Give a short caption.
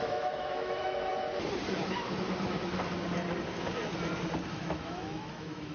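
Steam locomotive whistle.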